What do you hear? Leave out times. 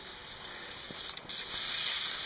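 Wind rushing over the microphone.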